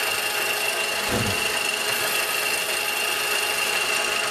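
CNC-converted milling machine's spindle running loud with a steady high whine, its end mill engraving a pattern into a wooden board; the mill noise drowns out the stepper motors. A brief low thud about one and a half seconds in.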